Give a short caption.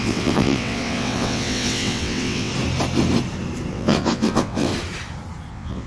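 Close scraping and picking at a stuck-on blob on upholstery fabric with a plastic scraper, fingertips and a cloth: irregular scratchy scrapes and small clicks, with a faint steady low hum underneath.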